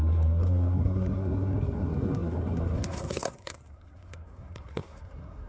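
Car engine and road noise heard inside the cabin as a steady low rumble, fading out about three seconds in. Then a burst of rustling and scattered clicks as the phone recording it is handled.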